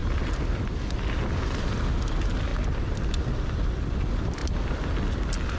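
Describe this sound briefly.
Loud, steady wind buffeting on a chest-mounted GoPro's microphone as a mountain bike descends fast on a rough track, with scattered clicks and rattles from the bike and tyres.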